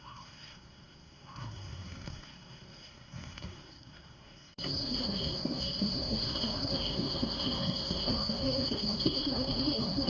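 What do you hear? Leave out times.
Insects calling.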